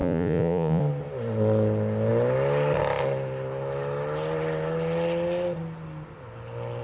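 Suzuki Swift with an aftermarket Theofilos exhaust accelerating away hard through the gears: the exhaust note climbs, drops at each gear change, and a short sharp crack comes about two and a half seconds in. The note then holds steadier and fades as the car pulls away.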